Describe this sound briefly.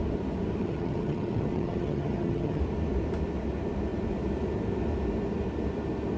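Tram running along its rails, heard from inside the car: a steady low rumble of wheels and motors.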